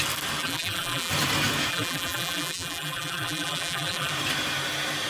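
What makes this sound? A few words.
forge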